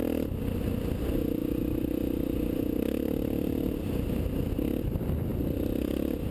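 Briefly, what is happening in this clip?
Honda XR600's single-cylinder four-stroke engine running under way at riding speed, its note shifting up and down a little several times as the throttle changes.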